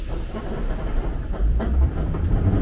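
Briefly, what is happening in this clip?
Metro train heard from inside the car.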